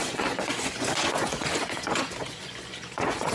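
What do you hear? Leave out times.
Paper gift bag being straightened out and opened: irregular crinkles and crackles of stiff paper, quieter for a moment.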